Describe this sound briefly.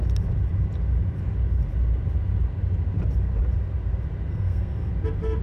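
Road vehicle driving along: a continuous low rumble of engine and road noise.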